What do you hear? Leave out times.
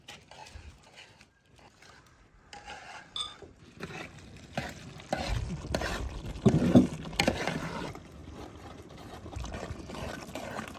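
Cooking in a large aluminium pot of tomato sauce: a spoon stirring, with knocks and a couple of sharp metal clinks against the pot, and beaten egg poured into the sauce.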